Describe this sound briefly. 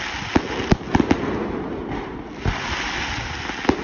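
Aerial fireworks in a display, bursting in rapid clusters of sharp bangs.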